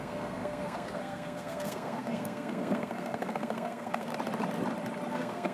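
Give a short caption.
Small stick scraping and tapping against a board while mixing a thick paste, many light ticks and scrapes over a steady faint hum.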